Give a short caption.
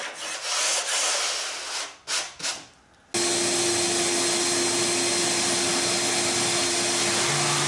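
Hand scraper scraping hardened CA glue blobs off a cedar-strip kayak hull in quick, repeated strokes.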